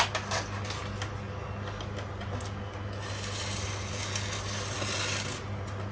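Handheld hot glue gun at work on a PVC pipe laid along a foam sheet: a few sharp clicks from its trigger and glue-stick feed near the start, then a soft rasping for a couple of seconds as the nozzle is drawn along the pipe.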